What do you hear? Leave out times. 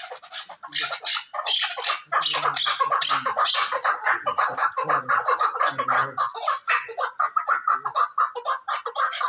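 Caged chukar partridge calling.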